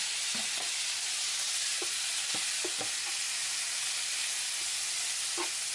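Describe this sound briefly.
Ground meat sizzling in hot oil in a frying pan with onions, garlic and ginger, the sizzle swelling as the meat goes in. A spatula stirs it, knocking and scraping on the pan a few times.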